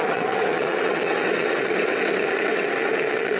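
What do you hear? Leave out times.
Traxxas TRX-4 RC crawler's electric motor and gear drive running steadily as it drives, a constant whine with a fine rattle.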